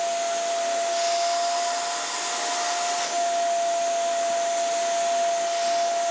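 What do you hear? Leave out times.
Vacuum cleaner running steadily with a high whine and a rushing suction noise, its floor nozzle being brushed over a cat's fur; the rushing sound rises and falls as the nozzle moves.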